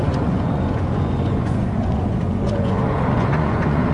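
Truck engine and road noise heard from inside the cab while driving along at steady speed: an even low hum with tyre noise.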